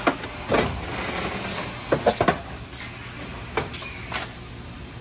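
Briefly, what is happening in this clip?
Industrial machine running behind its guard.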